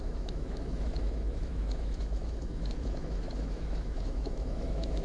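Vehicle driving on a rough gravel road: a steady, heavy low rumble of engine and tyres, with scattered light ticks and rattles over it.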